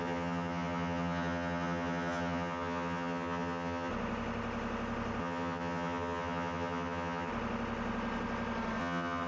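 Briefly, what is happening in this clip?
Ford 550 backhoe's diesel engine running steadily at working speed as the machine operates.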